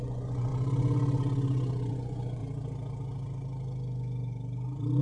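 Elephant growling: one long, low rumble that swells about a second in, then grows louder and higher near the end before breaking off.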